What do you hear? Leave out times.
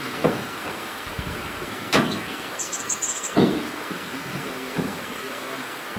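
Boot footsteps on a wooden footbridge deck, heard as a few separate dull thumps at irregular intervals over a steady outdoor hiss.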